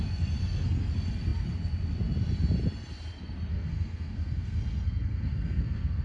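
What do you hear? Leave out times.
Freight train rolling past: a steady, loud low rumble of railcar wheels on the rails.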